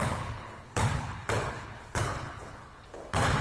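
A basketball bouncing hard on an indoor court floor: about five dribbles at uneven spacing, each echoing in the gym. The last, near the end, is the loudest.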